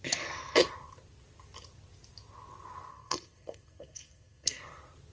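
A person drinking from a drink can: a few faint gulps and swallows with sharp little clicks, in a cluster near the start and again later on.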